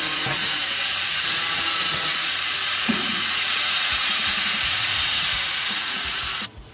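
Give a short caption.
Handheld electric angle grinder with a sanding disc, grinding against the hardwood floor along the wall.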